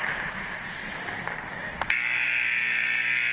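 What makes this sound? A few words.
horn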